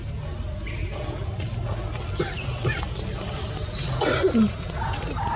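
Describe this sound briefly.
Forest background.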